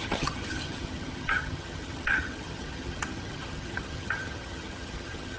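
A few faint, separate clicks and taps from handling a glass foundation bottle and its cap, about five of them spread over a few seconds, over quiet room tone.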